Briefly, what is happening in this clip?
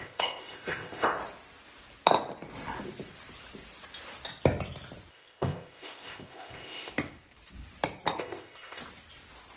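Glass swing-top jars with wire clasps being set down one after another on a hard floor, clinking against the floor and against each other in irregular knocks, some with a short glassy ring.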